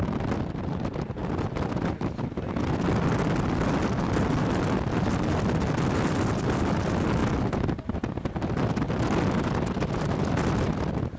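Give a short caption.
Strong storm wind buffeting the microphone.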